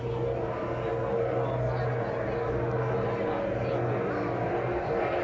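Street crowd noise, joined about half a second in by a loud, steady droning tone that shifts pitch near the end.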